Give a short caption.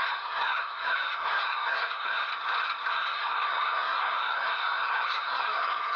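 Model GE Evolution Series diesel locomotive's DCC sound decoder playing the prime mover start-up and idle through its small onboard speaker: a thin, rattly engine sound with no deep bass.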